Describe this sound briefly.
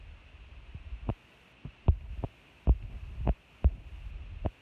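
Irregular sharp clicks and knocks, about twenty of them at uneven spacing, many with a brief low thump, over a steady faint hiss.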